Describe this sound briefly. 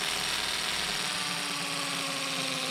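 Electric drill with a masonry bit boring into a concrete wall.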